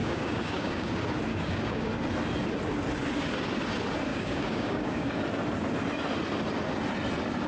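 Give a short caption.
Intermodal freight train of double-stack container cars and trailer-carrying flat cars rolling past close by at speed. Its wheels on the rails make a loud, steady rumble, with irregular clicks as they pass over rail joints.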